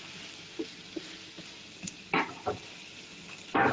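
Chopped onion sizzling faintly in olive oil in a stainless-steel pan while a wooden spoon stirs it, with a few light knocks of the spoon on the pan and two sharper knocks, the loudest near the end.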